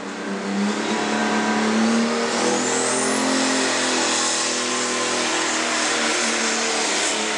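John Deere light pro stock pulling tractor's turbocharged diesel engine run up to full power as it starts pulling the sled. A high whine rises about three seconds in as the turbo spools up, and the engine then runs hard and steady.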